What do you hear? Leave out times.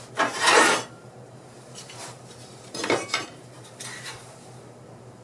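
Wooden boards being handled on a metal table saw top: wood sliding and scraping across the table, with scattered knocks and clicks, over a steady low hum.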